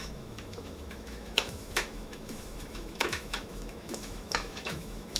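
Spatula scraping and tapping inside a stainless steel mixing bowl as a thick pudding mixture is scooped out, giving a series of scattered light clicks and knocks at irregular intervals.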